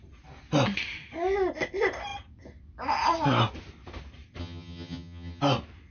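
A baby laughing and babbling in short bursts, with a few high squeals that rise and fall in pitch.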